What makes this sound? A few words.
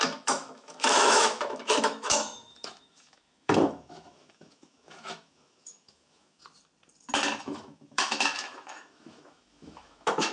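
cordless drill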